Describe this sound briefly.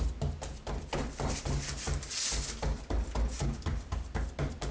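Fingertips rapidly pressing and dimpling soft yeast dough in a parchment-lined metal baking pan.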